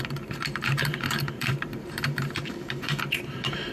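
Quick, irregular light plastic clicks and taps as a plastic control-stick protector is handled and shifted against a DJI Mavic Pro remote controller's sticks and casing.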